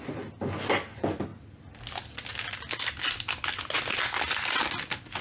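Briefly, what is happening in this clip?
Trading card pack wrappers being torn open and crinkled, in spells of tearing and rustling.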